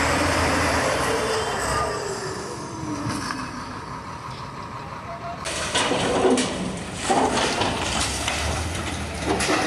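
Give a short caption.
Heavy demolition machinery at work: the diesel engines of a wheel loader and an excavator running while a building is torn down, with crashes and scraping of breaking concrete and sheet metal.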